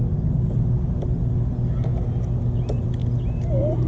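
Steady low machine hum, like an engine or motor running out of sight, with a few light metallic clicks as a hose clamp on a push-mower handle is worked with a small tool.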